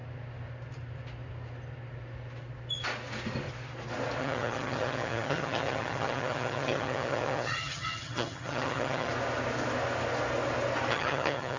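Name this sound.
kitchen water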